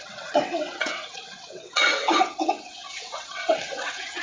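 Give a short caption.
Steel ladle stirring a thick masala in a steel pot, scraping and clinking against the pot's sides.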